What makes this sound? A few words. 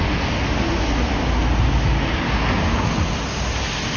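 wind and traffic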